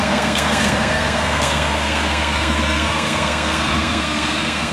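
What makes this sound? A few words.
excavator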